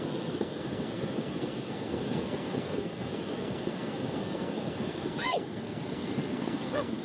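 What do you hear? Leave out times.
Heavy rain pouring, with rainwater running over the ground: a dense, steady hiss.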